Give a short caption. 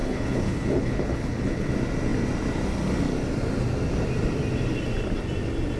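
Royal Enfield Super Meteor 650's 648 cc parallel-twin engine running steadily while cruising, heard from the bike with wind noise over the microphone and other motorcycles of the convoy around it.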